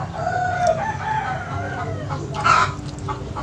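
Chickens clucking and a rooster crowing: a drawn-out call at the start and short, sharp clucks about two and a half seconds in.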